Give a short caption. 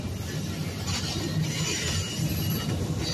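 Amtrak California bi-level passenger cars rolling slowly past on the rails: a steady low rumble of the wheels on the track, broken by short high-pitched screeching bursts from the wheels.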